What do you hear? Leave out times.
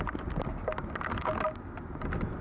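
Heavy rain and wind lashing a moving car, with a steady low rumble and many small drops crackling against the body and glass.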